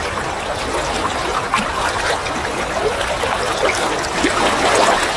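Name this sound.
sea water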